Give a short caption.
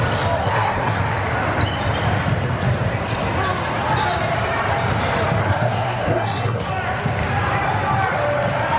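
Basketball bouncing and dribbling on a hardwood court in a large, echoing gym, with steady chatter and calls from players and spectators.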